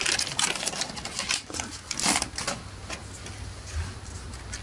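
Foil booster pack wrapper crinkling and tearing as it is peeled open by hand, a run of quick crackles and rustles, with the cards being handled; it dies down after about three seconds.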